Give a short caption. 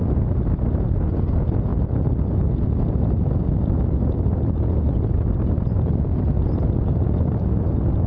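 Wind buffeting a moving bicycle's camera microphone, mixed with the rolling rumble of the tyres on the trail surface: a loud, steady low rumble. A few faint ticks break through it.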